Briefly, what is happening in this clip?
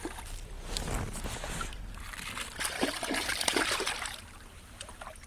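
A hooked pike thrashing and splashing at the water's surface as it is drawn in to the bank.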